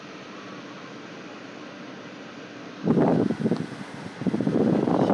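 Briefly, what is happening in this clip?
A car's air-conditioning fan runs steadily inside the cabin with a constant blowing hum.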